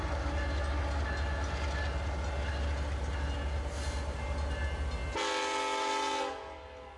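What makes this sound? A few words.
train horn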